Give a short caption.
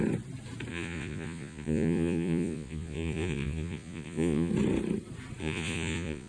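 Domestic cat purring softly while being stroked.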